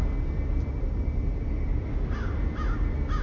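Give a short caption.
Crow cawing.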